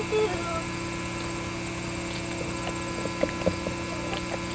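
Steady electrical hum, a low buzz made of several even, unchanging tones, with two faint clicks about three and a half seconds in.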